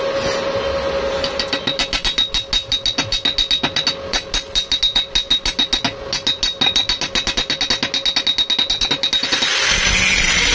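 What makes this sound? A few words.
angle grinder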